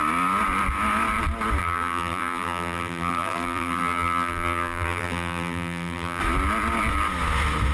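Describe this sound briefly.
Motocross bike engine, heard from on board, revving up and down over and over as the rider accelerates and backs off around a dirt track.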